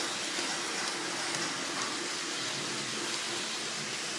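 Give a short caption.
Several Plarail battery-powered toy trains running at once on plastic track: a steady whirring hiss of small geared motors and plastic wheels, with occasional sharp clacks.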